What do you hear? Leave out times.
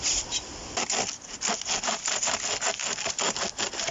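A shovel scraping and striking into sandy soil.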